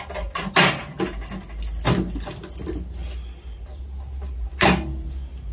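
Wire cutters snipping through the copper wires inside a microwave oven: a few sharp clicks, the loudest about half a second in and another near the end, with light metallic rattling of the wires between cuts.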